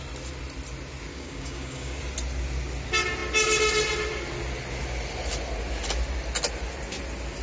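A steady low rumble with light clicks and rattles of handling inside a tractor cab, and one horn-like beep about three seconds in that lasts just over a second.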